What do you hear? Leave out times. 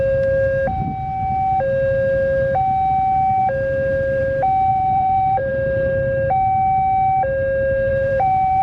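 Railway level-crossing warning alarm sounding a steady two-tone high-low signal.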